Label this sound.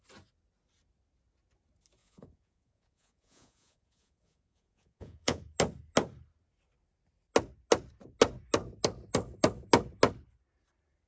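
hammer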